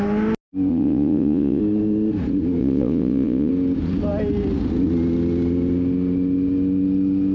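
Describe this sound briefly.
Kawasaki Z900's inline-four engine accelerating.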